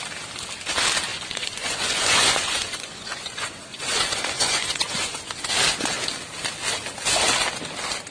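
Rustling and crinkling of leaves in irregular bursts, dying down near the end.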